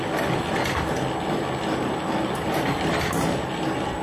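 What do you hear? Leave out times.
Rheon KN200 encrusting machine running with a steady mechanical whir.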